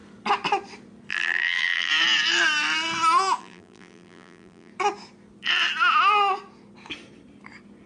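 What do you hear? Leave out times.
Infant crying in bursts: a short whimper.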